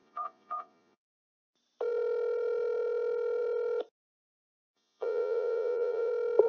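Telephone keypad tones dialing 9-1-1: three quick two-note beeps. Then the ringback tone rings twice, each ring about two seconds long, as the emergency call goes through.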